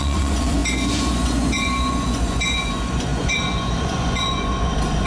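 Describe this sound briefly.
Norfolk Southern diesel locomotives, led by an EMD SD60, rumbling past at low speed.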